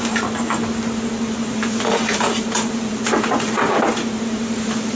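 Small handling sounds at a soldering bench: a few light clicks and scratches as the soldering iron goes back toward its stand and the wires are handled. They come in a group about two seconds in and another near four seconds, over a steady low hum.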